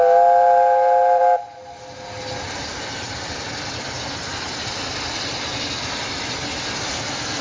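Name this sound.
steam locomotive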